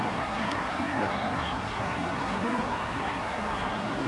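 Distant Boeing 747-200 freighter's four jet engines, a steady rush of noise as it rolls out on the runway just after touchdown. A few short rising-and-falling bird calls sound over it.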